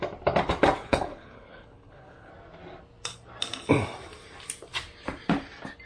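Short metallic clicks and knocks as a Udor pressure-washer pump with its gear drive is slid onto a Honda IGX800 engine's shaft and seated against the engine. There is a quick run of clicks at first, then another run from about three seconds in.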